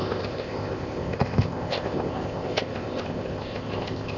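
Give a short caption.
Garden-scale model diesel locomotive, Burlington Northern 913, running along its outdoor track, heard from on board.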